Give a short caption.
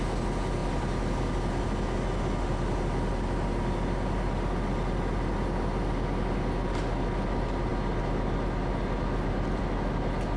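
ČD class 754 'Brejlovec' diesel locomotive's six-cylinder ČKD engine idling steadily while standing at the head of a passenger train, with a steady high whine over a low hum.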